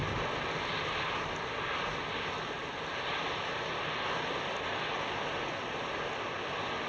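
Steady rushing tyre and wind noise heard from inside a moving car's cabin, with a short low thump just at the start.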